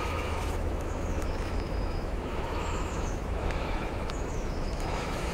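Footsteps of someone walking slowly over snowy leaf litter, faint, with a steady low rumble underneath. A few thin, high bird whistles sound through the middle, some sliding in pitch.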